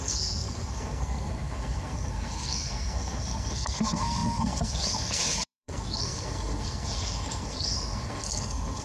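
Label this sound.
bird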